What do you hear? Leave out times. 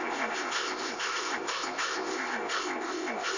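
Starter cranking the carburetted engine of a 1978 Datsun in a steady, even rhythm that never speeds up. The engine does not catch: the carburettor's throttle blade is seized, and the owner reckons the engine is flooded.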